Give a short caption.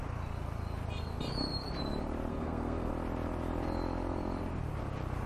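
Yamaha NMAX scooter's single-cylinder engine running under way, with a heavy low rumble.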